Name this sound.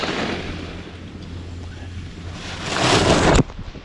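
skis on snow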